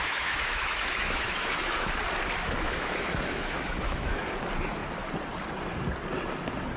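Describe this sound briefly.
Steady rush of falling water in a mountain gorge.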